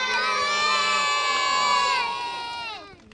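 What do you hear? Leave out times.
A crowd of children shouting and cheering together, many high voices at once.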